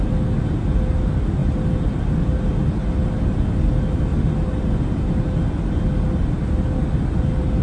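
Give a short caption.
Airliner cabin noise in flight: a steady, deep rumble of engines and airflow, with a faint steady hum above it.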